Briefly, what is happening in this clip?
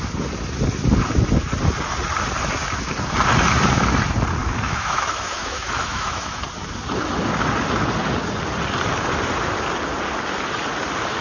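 Skis sliding and scraping over groomed snow during a downhill run.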